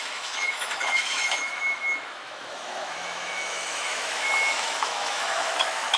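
Cars driving over a level crossing close by. Tyre and engine noise swells and fades, with a few sharp knocks, and a thin high steady tone sounds on and off in the background.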